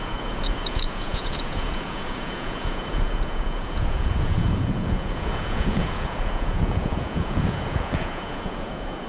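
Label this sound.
wind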